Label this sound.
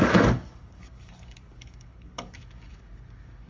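ratchet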